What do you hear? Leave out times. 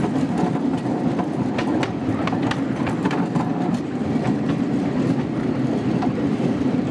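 Riding cars of a quarter-size miniature railroad rolling along the track: a steady rumble of steel wheels on the rails, with scattered clicks as the wheels pass over rail joints.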